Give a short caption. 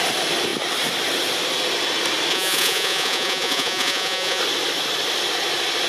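Steady hissing outdoor background noise with a faint, steady high tone and scattered light clicks.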